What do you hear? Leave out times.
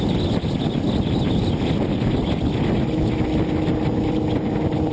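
R35 Nissan GT-R's twin-turbo V6 cruising at steady speed under heavy road noise.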